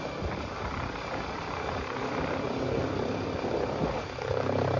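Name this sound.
helicopter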